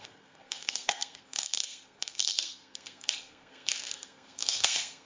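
A plastic SUB Torp mini-keg being handled and worked by hand, giving an irregular run of short crunching, crackling plastic noises.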